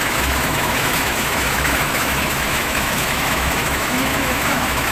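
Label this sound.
rain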